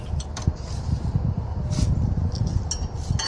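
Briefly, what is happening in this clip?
Metal hydraulic hose quick-coupler fittings clicking and clinking as the hoses are handled and connected, heard as an irregular scatter of sharp clicks over a low rumble of wind on the microphone.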